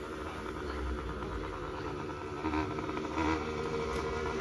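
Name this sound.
engine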